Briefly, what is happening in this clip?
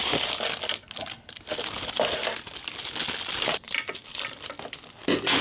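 Plastic packaging bags crinkling and rustling as loudspeakers are pulled out of them and unwrapped.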